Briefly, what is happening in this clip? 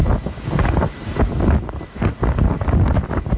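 Hurricane-force wind hitting the microphone in loud, uneven gusts, with the rush of storm-whipped water underneath.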